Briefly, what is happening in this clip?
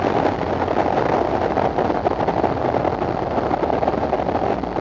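Line 5 Série 500 metro train pulling out of an underground station. It starts with a high electric whine that rises in pitch as it accelerates.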